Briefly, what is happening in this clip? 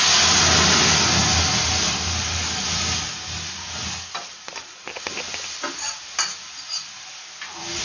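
Boiled chana dal poured into hot tadka oil in an aluminium kadhai.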